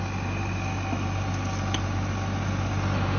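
Diesel tractor engine running steadily with a low hum while it pulls a rotavator through a flooded paddy field, puddling it.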